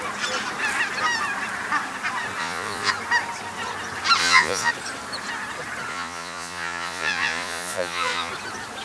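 Large flock of snow geese calling: a continuous chorus of many overlapping honks, with a few louder calls standing out about 2.9 and 4.5 seconds in.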